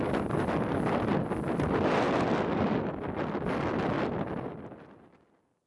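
Strong blizzard wind blowing over the microphone, a steady rushing noise that fades out to silence near the end.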